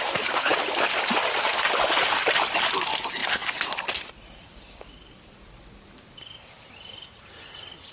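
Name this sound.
water splashing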